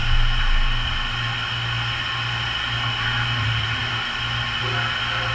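Studer S33 CNC cylindrical grinder running: a steady machine hum and hiss from the spinning grinding wheel and spindle, with a brief louder swell about half a second in.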